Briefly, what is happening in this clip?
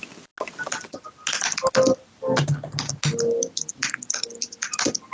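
Typing on a computer keyboard: a run of quiet keystrokes at an uneven pace, with a few short pauses between bursts.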